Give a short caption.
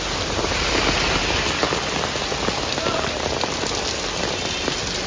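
Heavy rain pouring onto a street, splashing on wet pavement and running off roof edges.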